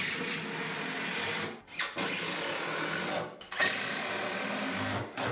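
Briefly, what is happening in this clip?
Cordless power driver sinking screws into an OSB bench top.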